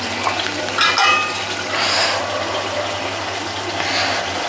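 Biryani masala cooking in a pot, a steady wet sizzle and bubble, with one sharp ringing metal clink about a second in.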